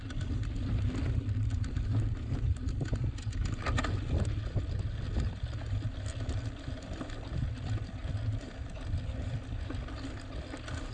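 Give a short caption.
Wind noise over a bike-mounted or rider-worn camera microphone, with the rattle and tyre noise of a cyclocross bike being raced over rough dirt and grass.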